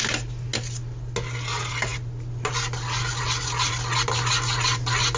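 Metal spoon stirring a thick, creamy soup in a stainless steel saucepan, scraping the bottom and clicking against the side of the pan now and then.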